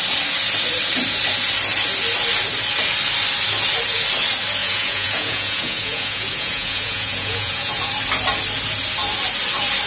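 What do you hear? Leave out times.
Chopped vegetables sizzling in a hot aluminium wok, with a metal spatula clicking and scraping against the pan as they are stirred.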